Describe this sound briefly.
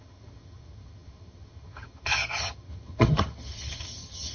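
Pages of a large illustrated hardback book being turned by hand: bursts of paper rustling, with three sharp knocks as the book and a CD case are handled.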